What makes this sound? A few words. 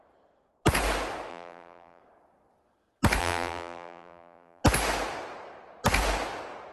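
pistol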